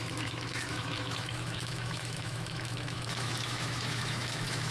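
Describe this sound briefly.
A pot of soup cooking on a hob: a steady bubbling, sizzling hiss over a low steady hum, shifting slightly in level a few times.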